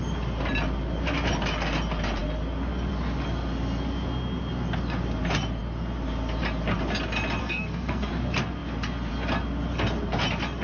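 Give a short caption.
Excavator's diesel engine running steadily while the steel bucket digs through mud and stony soil, with frequent short knocks and scrapes of stones against the bucket.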